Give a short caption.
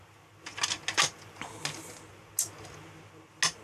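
Omnifixo magnetic PCB grips being handled and set down on a metal base plate, making a scatter of sharp clicks and light knocks.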